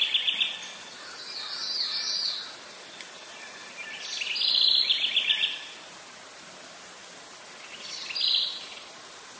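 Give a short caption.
A songbird singing.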